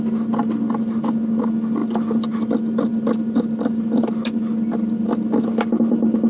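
Pencil marking a wooden board against a plastic ruler: faint scratches and small clicks as the lines are drawn and the ruler is shifted, with a quick run of light ticks near the end, over a steady low hum.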